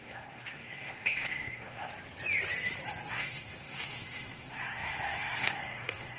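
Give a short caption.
Outdoor yard ambience: scattered short, falling bird chirps over faint crackles and rustles of dry leaves and twigs underfoot.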